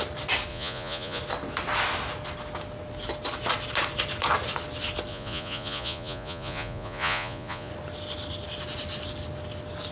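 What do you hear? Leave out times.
Bristle paintbrush scrubbing lacquer thinner over a Briggs & Stratton engine block.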